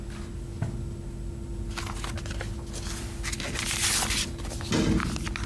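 Hushed room tone in a hall: a faint steady hum with soft rustling and shuffling, and a short muffled knock about four and a half seconds in.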